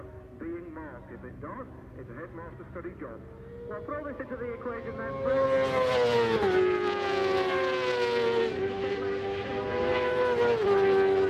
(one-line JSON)
{"title": "Silverstone Circuit, Towcester, UK - WSB 2003... Supersports ... Qualifying ... contd ...", "date": "2003-06-03 14:00:00", "description": "WSB 2003 ... Supersports ... Qualifying ... contd ... one point stereo mic to minidisk ... date correct ... time optional ...", "latitude": "52.07", "longitude": "-1.02", "altitude": "152", "timezone": "Europe/London"}